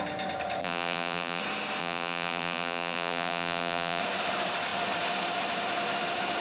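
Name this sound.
firewood processor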